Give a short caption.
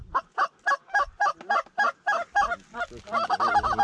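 Canada goose honking.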